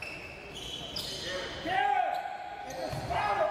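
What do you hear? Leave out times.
Basketball bouncing on a hardwood gym floor at the free-throw line, echoing in a large gym.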